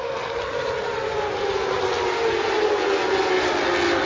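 A pack of MotoGP racing motorcycles running at high revs, growing louder as they approach, the engine note sliding slowly down in pitch.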